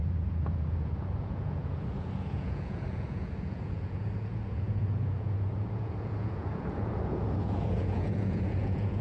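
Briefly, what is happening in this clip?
Road traffic with cars and pickup trucks driving past.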